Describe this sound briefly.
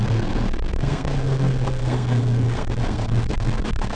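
Rally car's TDI turbodiesel engine driven hard, heard from inside the stripped, caged cabin. It runs very loud, its pitch climbing and dropping with gear changes, over heavy road and tyre noise.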